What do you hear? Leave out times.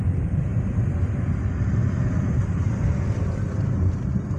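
Road and engine noise of a car driving in city traffic, heard from inside the cabin: a steady low rumble with tyre hiss that grows louder as the car pulls away early on.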